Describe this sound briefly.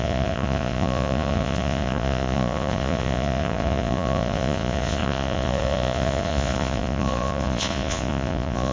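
DXD50Y automatic liquid filling and packing machine running.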